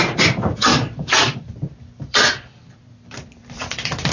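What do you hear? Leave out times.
Yorkshire terrier scrabbling, rubbing and rolling itself dry on a rug and couch, in three rough bursts of rustling and sharp paw scratches with short pauses between them.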